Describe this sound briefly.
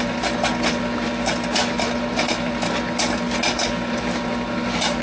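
Coca-Cola retro kettle popcorn popper running mid-batch: a steady hum from the machine with irregular sharp pops of kernels bursting in the kettle.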